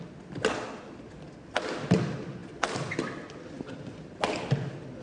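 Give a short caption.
Badminton rackets striking a shuttlecock back and forth in a doubles rally.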